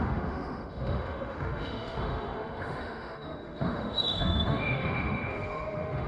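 Basketball bouncing on a parquet gym floor during play, a few separate thuds, with sneakers squeaking on the floor about halfway through.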